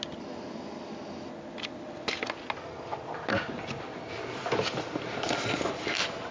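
A sealed hockey card box being handled on a tabletop: a few light clicks, a single sharp knock about three seconds in, then a couple of seconds of rustling as it is picked up.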